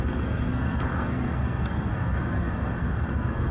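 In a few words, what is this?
crossing bell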